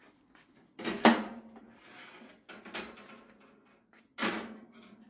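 A glass baking dish is set onto a countertop toaster oven's wire rack, with three clanks and scrapes between them, the loudest about a second in; the last may be the oven door closing.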